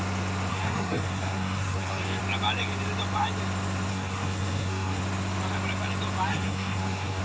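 Fishing boat's engine running under way with a steady low drone. Faint voices come through around two and a half seconds in and again near seven.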